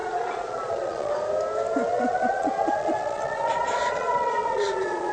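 Civil-defence air-raid siren wailing, its pitch sliding slowly down, rising for about three seconds and falling again: the warning for an incoming rocket attack.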